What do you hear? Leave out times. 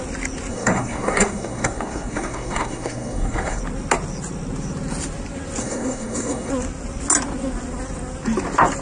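Honeybees humming steadily around open hives, with repeated sharp knocks and clicks as a wooden hive lid is set down and its metal latches are snapped shut.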